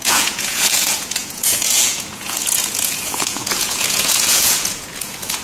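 Plastic courier mailer bag crinkling and rustling in irregular bursts as it is opened by hand and a cardboard box is pulled out of it, loudest about one and a half seconds in.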